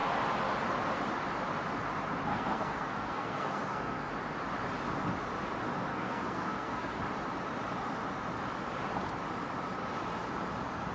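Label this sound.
car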